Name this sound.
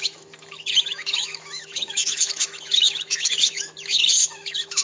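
budgerigar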